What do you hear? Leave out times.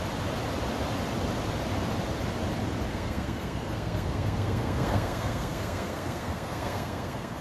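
Ocean surf breaking over and around rocks.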